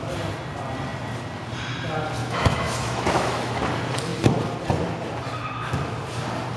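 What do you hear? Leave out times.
Grapplers' bodies thudding and shifting on foam mats during sparring.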